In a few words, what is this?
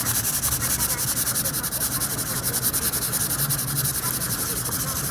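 colored pencil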